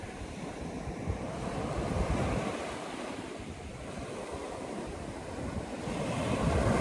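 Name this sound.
sea waves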